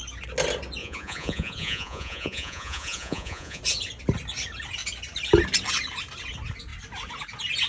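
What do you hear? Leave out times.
Budgerigars chirping and squawking in a steady chatter of short high calls, with a few sharp knocks.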